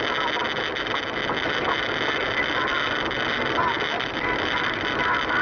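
Steady road and engine noise inside a moving car, picked up by a dashcam microphone, with a few faint clicks.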